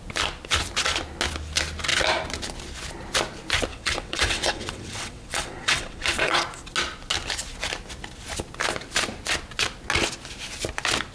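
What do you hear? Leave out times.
Tarot cards being shuffled by hand, a run of short crisp riffles and card slaps.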